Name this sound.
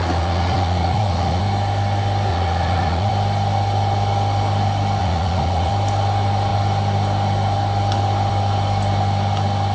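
hum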